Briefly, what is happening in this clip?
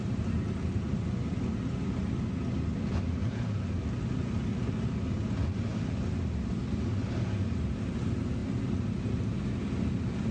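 A mass of motorcycle engines running together as a large group of bikes rides slowly past. Individual bikes rev up and pass close by, their engine notes rising and falling over the steady rumble of the rest.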